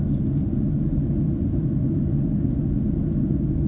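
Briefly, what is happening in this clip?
Steady low rumble of a Boeing 767-300 airliner in flight, heard inside the cabin: engine and airflow noise, unchanging throughout.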